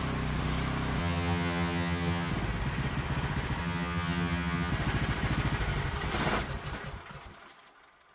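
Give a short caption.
BILT HARD 420cc single-cylinder gasoline engine running steadily on a bench.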